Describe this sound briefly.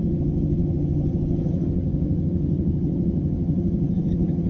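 Cammed Chevy C10 pickup engine and exhaust droning at a steady pitch while cruising, heard from inside the cab.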